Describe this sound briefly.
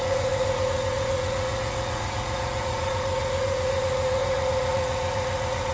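SIP QT100/10 low-noise air compressor running and filling its tank.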